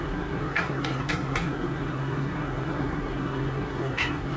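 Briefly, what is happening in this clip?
Steady low mechanical hum of a small room.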